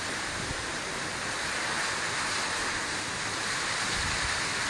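Strong storm wind rushing through trees, a steady roar that grows louder, with gusts thumping on the microphone in the second half.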